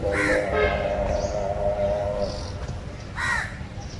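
A crow cawing twice, about three seconds apart, each short call falling in pitch.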